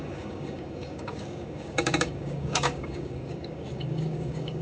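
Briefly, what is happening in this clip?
Close-up eating sounds: crisp crunching as raw jicama is chewed, and sharp clicks of a metal spoon knocking against ceramic bowls as curry is scooped onto rice.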